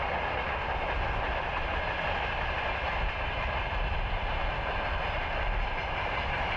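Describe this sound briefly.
A long freight train of open gondola wagons rolling steadily past, its wheels rumbling and clattering on the rails.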